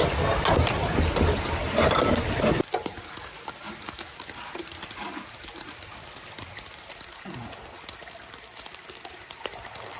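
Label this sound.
skewers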